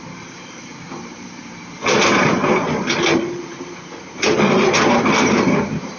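Kobelco 210 excavator's bucket digging into rocky soil: two loud spells of scraping and grinding earth and stone, the first about one and a half seconds in and the second about four seconds in, with the machine running in the background.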